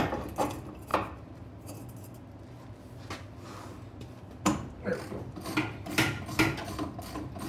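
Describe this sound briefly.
Hand socket ratchet clicking in quick repeated strokes as it backs off a front shock absorber nut, which is coming off easily because it was lubricated.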